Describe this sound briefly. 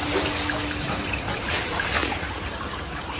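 Water trickling and splashing.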